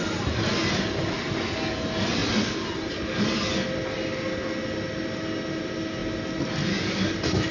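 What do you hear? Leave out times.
XYZ CT65 CNC lathe running: a steady hum.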